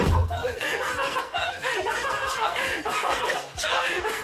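Several people laughing hard, in loud, broken bursts of voice.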